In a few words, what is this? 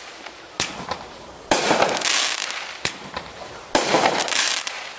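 fireworks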